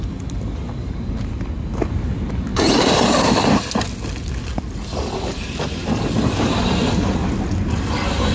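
Redcat Volcano EPX RC truck driving hard on gravel and dirt: a sudden loud burst of tyres scrabbling and spraying gravel about two and a half seconds in, lasting about a second, then fainter running noise as it drives on.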